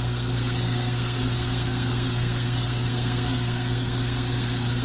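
Steady low electric-motor hum under a constant hiss of splashing water from a pond's aerating fountain.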